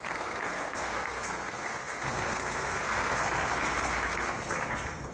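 Large concert audience applauding, a dense steady clapping that eases a little near the end.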